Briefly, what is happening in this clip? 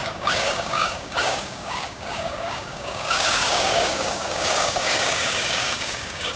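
Radio-controlled buggy driving on dirt, in short throttle bursts with its tyres churning the dirt.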